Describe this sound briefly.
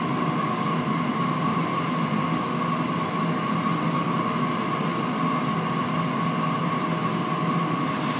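A steady mechanical hum with a constant high whine, like a machine running continuously.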